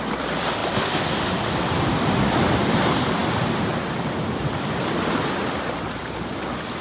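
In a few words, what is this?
ocean waves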